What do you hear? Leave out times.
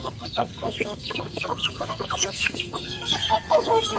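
A flock of hens and roosters clucking on and off, many short calls overlapping one another.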